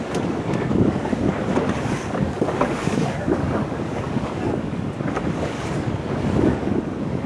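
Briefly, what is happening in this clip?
Wind buffeting the microphone over choppy water splashing and slapping irregularly against a moving boat's hull.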